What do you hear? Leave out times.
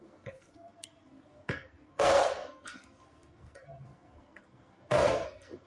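Hatchet chopping into a young green kopyor coconut to split it in two: six heavy, irregularly spaced chops, each a sharp crack with a short ring.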